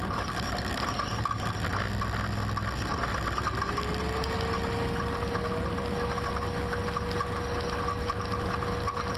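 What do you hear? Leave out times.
ATV engine running steadily while riding a rough dirt trail.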